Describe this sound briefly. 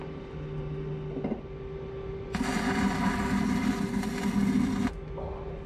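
Arc welding on a steel deck plate: stretches of crackling, hissing arc noise over a steady hum, breaking off and starting again several times.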